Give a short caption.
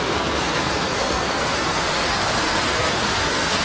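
Steady rushing splash of floodwater thrown up by the front tyre of a Toyota Fortuner SUV driving through a flooded street.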